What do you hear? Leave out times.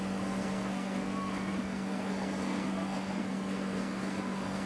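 A steady engine hum that holds one unchanging pitch.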